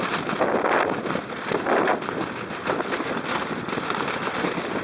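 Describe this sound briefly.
Spray spattering on the camera and wind rushing as a sailing kayak drives through choppy water in heavy wind.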